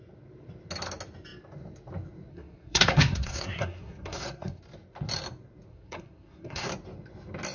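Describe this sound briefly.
Wrench clicking and clinking on the washing machine motor's mounting bolts as they are loosened for a belt adjustment. There is one cluster of clicks early.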